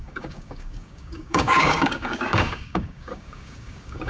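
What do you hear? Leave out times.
Hand tools clicking and knocking against engine parts while the water pump and thermostat housing of a BMW E46 M3 are worked loose.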